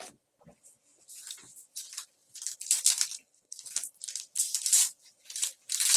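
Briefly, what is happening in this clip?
Foil wrapper of an Upper Deck Goodwin Champions trading card pack crinkling and tearing as it is ripped open by hand.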